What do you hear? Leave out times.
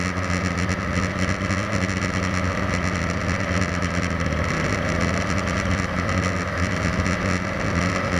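Blade 350 QX3 quadcopter's electric motors and propellers in flight, heard from its onboard camera: a steady, loud buzzing hum whose pitch wavers a little as it manoeuvres.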